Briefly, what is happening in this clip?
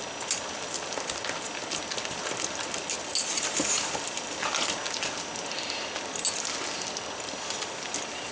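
Silicone spatula stirring thick red velvet cake batter in a stainless steel mixing bowl.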